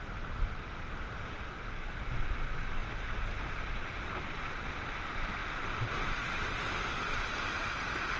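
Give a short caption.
Rushing whitewater of river rapids churning around an inflatable raft, with a low rumble underneath.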